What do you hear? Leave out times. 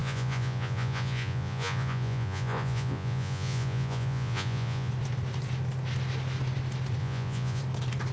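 Hands crumbling, squeezing and pressing damp soap shavings mixed with oatmeal on a tabletop into a bar: scattered soft scratchy rustles and small clicks, over a steady low hum.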